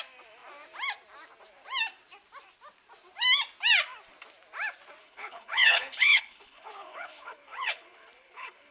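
Newborn golden retriever × white German shepherd puppies squeaking and whimpering: short high cries that rise and fall, about one a second from several pups, loudest around four and six seconds in. Their eyes are not yet open, and the owners take these calls as the pups telling each other where they are.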